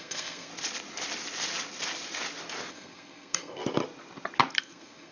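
Small plastic paint pots being handled on a desk: a few light clicks and knocks, with a short, louder clatter near the end.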